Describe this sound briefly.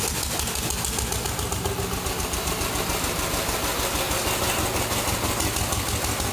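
Vintage tractor engine running with a rapid, steady chugging beat as it drives past, with crowd chatter.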